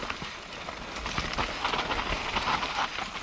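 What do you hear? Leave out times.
Rockrider AM100S mountain bike riding down a dirt trail: tyres crackling over loose soil and stones with the bike rattling over the bumps, and wind on the helmet camera's microphone.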